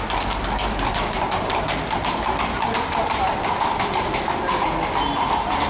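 Hooves of two horses clip-clopping on the street as they pull a Viennese fiaker carriage past at a trot, in a quick, uneven run of strikes.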